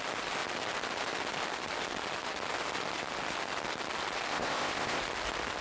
Soundscapes > Nature
Rain drips onto the tent roof during the night.